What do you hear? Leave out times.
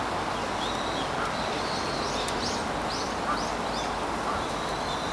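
Short, high bird chirps scattered throughout, over a steady low background rush.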